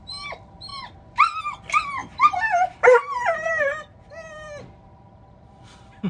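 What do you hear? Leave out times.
A Vizsla whining and whimpering at being left home alone.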